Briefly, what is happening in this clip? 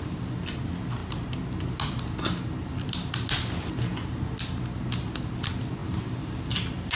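LEGO plastic bricks clicking as they are pressed and snapped together by hand.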